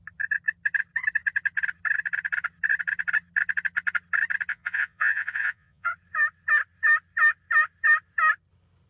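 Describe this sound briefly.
Hen-turkey calls sounded close and loud on a hunter's turkey call: a run of about eight evenly spaced yelps, each breaking from a high note to a lower one.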